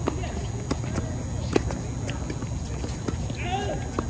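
Tennis balls popping off rackets and bouncing on a hard court during a rally, a series of sharp knocks at irregular intervals. A short voice calls out near the end.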